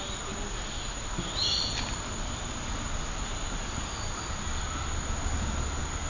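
Steady high-pitched insect drone, with two short chirps near the start and about a second in.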